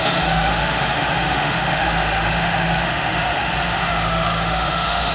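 Mahindra 595 DI Turbo tractor's turbocharged diesel engine running steadily under load while it pulls an 11-tine cultivator through the soil for deep tillage.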